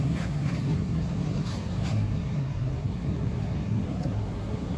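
Street traffic: a motor vehicle engine running with a steady low hum, with a few faint ticks over it.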